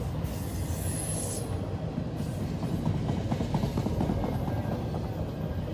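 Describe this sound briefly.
Double-stack intermodal freight train's container well cars rolling past close by: a steady loud rumble with wheels clattering over the rail joints.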